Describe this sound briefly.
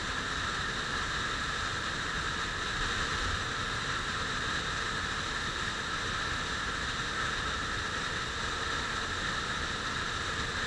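Steady hiss of an underground waterfall's falling water and spray.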